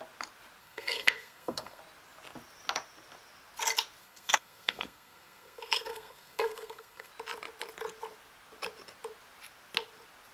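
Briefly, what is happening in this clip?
Flat stone slabs and broken stone pieces clinking and knocking against each other as they are handled and set in place.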